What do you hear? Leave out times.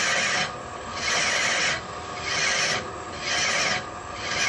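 Hand-held thread chaser cutting threads into a wooden insert spinning on a lathe.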